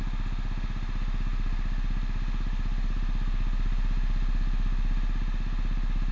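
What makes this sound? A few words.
scooter engine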